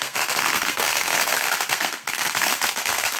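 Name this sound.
firecracker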